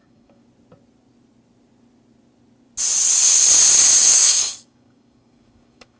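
High-pressure air venting in a loud hiss for about two seconds, then cutting off: the fill hose of a PCP air-rifle tank being bled after charging the rifle. Two small clicks follow near the end.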